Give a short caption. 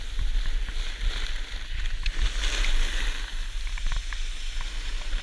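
Snowboard sliding and scraping over packed snow, with wind rumbling on the camera microphone.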